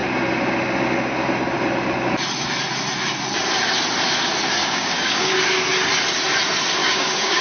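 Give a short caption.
Diesel engines of a JCB backhoe loader and a mobile brick-making machine running steadily, with a few sharp knocks, as soil is loaded into the machine.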